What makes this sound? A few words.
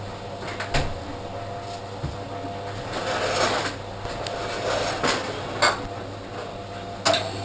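washing machine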